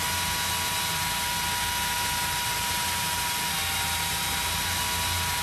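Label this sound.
chainsaw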